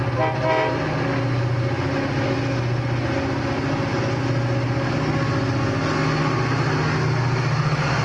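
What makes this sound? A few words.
diesel locomotive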